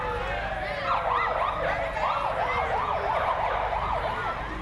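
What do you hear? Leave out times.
Several emergency-vehicle sirens sounding together in a slow rising-and-falling wail.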